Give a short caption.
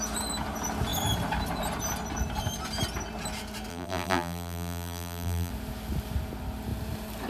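Sumitomo SH130-5 hydraulic excavator's diesel engine running steadily under load while the bucket tears out brush and scrapes the ground.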